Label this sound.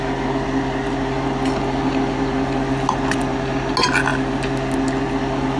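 fork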